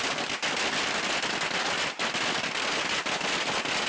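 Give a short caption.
A long string of Tết firecrackers going off in a dense, continuous rattle of rapid bangs, loud throughout, with two very brief lulls.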